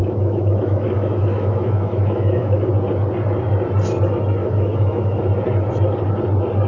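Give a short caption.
A steady low hum with background noise at an even level, and a few faint light clicks as small plastic timer parts are handled.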